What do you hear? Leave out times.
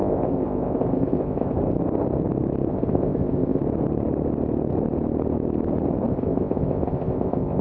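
Monkey bike's small single-cylinder engine running steadily at cruising speed, mixed with wind rushing over the camera microphone.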